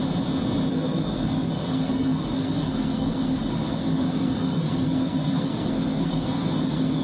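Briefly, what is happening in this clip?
MultiCam 5000-series CNC router running as its spindle head moves across a plywood sheet: a steady high whine over a lower drone that does not change.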